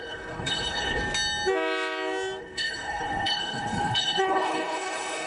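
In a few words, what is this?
train horn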